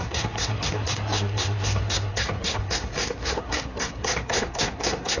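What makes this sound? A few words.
ratchet wrench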